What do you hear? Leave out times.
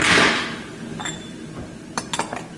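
Tea things being handled on a kitchen counter.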